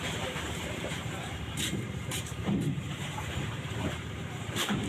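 An engine running steadily under a few sharp knocks and clatters of wooden planks being handled on the deck.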